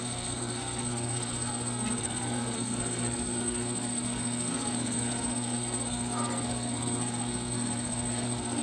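Electric potter's wheel running with a steady hum as it spins a clay pot.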